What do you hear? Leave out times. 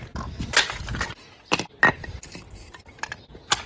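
Split pine kindling sticks being picked up and set down on a stone slab, a series of sharp wooden clacks and knocks.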